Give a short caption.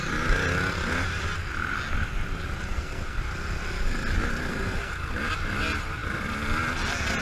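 KTM 200 EXC two-stroke single-cylinder dirt-bike engine revving up and down through the gears as the bike is ridden hard over a motocross track, with a steady wind rumble on the helmet-camera microphone.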